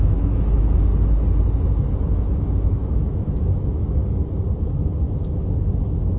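Steady low rumble of outdoor background noise, with a few faint clicks about two seconds apart.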